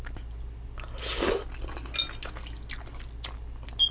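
Close-up eating sounds: a forkful of noodles is slurped about one and a half seconds in, then chewed with wet mouth clicks. A metal fork clinks against the glass bowl about two seconds in and again near the end.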